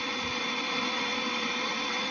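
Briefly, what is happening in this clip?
Vacuum cleaner motor drawing smoke-laden air through a water-filled bottle.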